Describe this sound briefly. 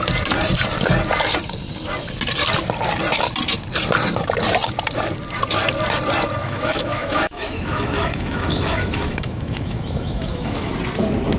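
Scattered clinks and knocks of metal cooking pots and utensils at a wood-fired stove, with many small clicks between them.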